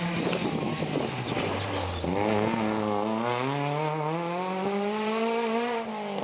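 Rally car engine passing close on a gravel stage. The revs drop about a second in as it slows for the corner, then climb steadily as it accelerates out sideways, with gravel spraying from the tyres.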